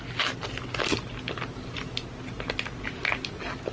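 Paper wrapper of a Brie cheese wheel crinkling and crackling as it is peeled open by hand, in a string of short, uneven rustles, the loudest about half a second and a second in.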